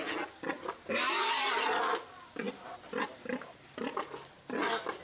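A large pig squealing loudly for about a second, starting about a second in, with short grunts repeating a few times a second around it, as several men grab and hold it down.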